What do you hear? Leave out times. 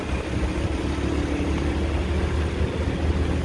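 Small 70 cc motorcycle engine running steadily while riding, with wind and road noise.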